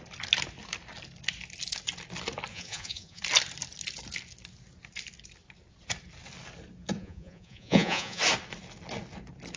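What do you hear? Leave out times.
Hands squeezing and crushing soft, water-soaked chunks of soap in a basin of foamy soapy water: a continual run of wet crunching and squelching crackles.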